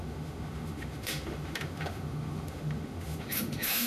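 A few light clicks of parts being handled, then near the end a cordless drill starts up and runs steadily, driving a fastener into the hose bracket, over a low steady hum.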